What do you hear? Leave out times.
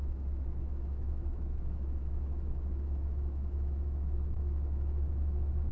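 Heavy truck's diesel engine and road noise heard from inside the cab while driving at highway speed: a steady deep rumble, with an engine note that slowly rises in pitch.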